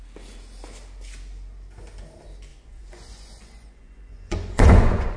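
A door banging shut about four and a half seconds in, one loud bang that rings out over nearly a second, after faint clicks and handling noise.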